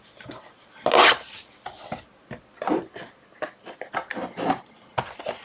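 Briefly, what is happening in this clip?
Trading card packs and cards being opened and handled: a string of small taps and rustles.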